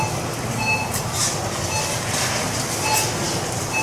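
Supermarket ambience: a steady hum and low rumble, with a faint short beep repeating about once a second and a few brief rattles and rustles.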